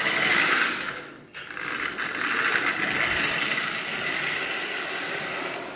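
Marx 999 toy steam locomotive running along the track, its electric motor and gears whirring steadily. The motor has not been run in decades and its brushes are still dirty. The sound dips briefly about a second in, then picks up again.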